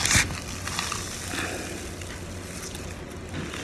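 Hands squishing and kneading soft white slime in a glass bowl: faint wet squishes and small crackles, with a louder rustling burst in the first half second.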